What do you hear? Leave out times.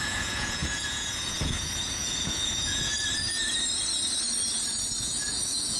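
The ETR 252 'Arlecchino' electric multiple unit rolling slowly past, getting louder as it draws near, its wheels squealing with several high, thin tones over the rumble of the wheels on the track.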